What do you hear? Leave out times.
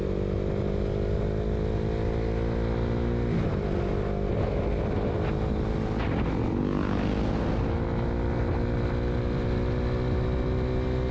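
Suzuki Raider Fi motorcycle's fuel-injected single-cylinder engine running on the road.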